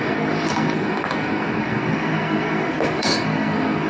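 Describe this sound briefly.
Steel ladle clinking against the rim of a steel cooking pot several times while custard is scooped out and poured into a silicone popsicle mold, over a faint steady background.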